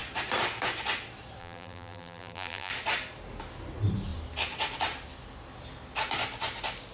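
Lemon rind being rasped across a handheld zester, short groups of scraping strokes every second or two. A soft low bump about three and a half seconds in.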